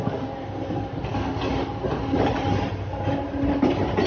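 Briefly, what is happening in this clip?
Mumbai suburban local electric train running, heard from inside the carriage at the open door: rumble and clickety-clack of the wheels over rail joints.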